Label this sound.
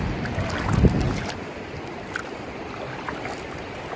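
wind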